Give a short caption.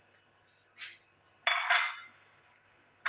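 Dishes and kitchen utensils clattering and clinking as they are handled and set down, in scattered separate knocks.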